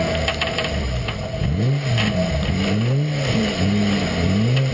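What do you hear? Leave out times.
Mitsubishi TJ Magna's engine revving up and down again and again as the car is driven hard around a muddy gymkhana course.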